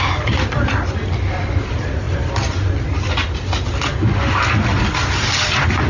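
Light rustling and a scattered run of small clicks and knocks as school papers and things are handled and rummaged through at a desk.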